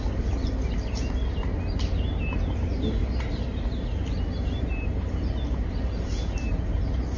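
Small birds chirping in short, high, repeated notes over a steady low hum, with a few faint clicks.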